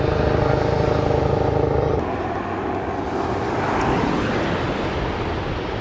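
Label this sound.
plane; ocean waves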